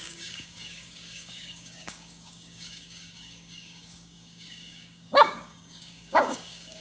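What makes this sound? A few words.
dog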